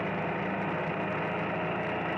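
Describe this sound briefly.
Triumph Street Triple motorcycle's inline three-cylinder engine running at a steady road pace.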